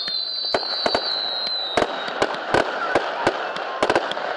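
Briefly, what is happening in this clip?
Fireworks display: a rapid, continuous run of bangs and crackles from bursting shells, with three rounds of overlapping whistles that fall in pitch.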